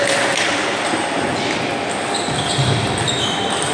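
Table tennis ball knocking twice within the first second, then several short high-pitched sneaker squeaks on the wooden sports-hall floor, over the background noise of a large hall.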